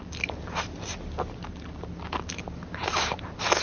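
Close-miked eating of soft, partly melted chocolate cake: wet chewing with a run of small mouth clicks and lip smacks, then a louder, wetter bite near the end.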